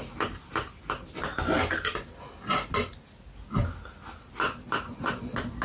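Kitchen knife cutting through a baked apple sponge pie, its blade crackling and scraping through the top crust in an irregular string of short clicks, two or three a second.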